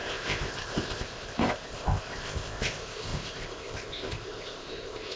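Steady rush of running water: cooling water from the still's condenser running out into a utility sink. A few light clicks and scissor snips over it.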